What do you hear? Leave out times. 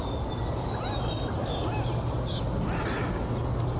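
Steady low background rumble with faint, scattered short bird calls throughout.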